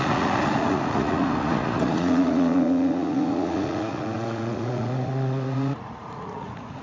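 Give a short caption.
Toyota Celica's four-cylinder engine being driven hard, its pitch rising under acceleration and falling away as it slows, several times over. Its sound swells as the car comes close and fades as it moves off.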